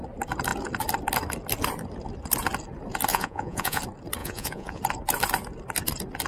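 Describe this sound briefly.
Loose parts of the moving vehicle that carries the camera rattling and clicking irregularly as it rolls along a paved road, over a low steady rolling rumble.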